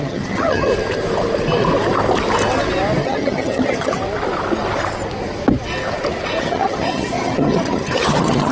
Rowing on this beautiful lake in a wooden boat, we realised there was an island in the middle. As we approached it we could hear the temple's bells, lots of voices, and more insect chirps.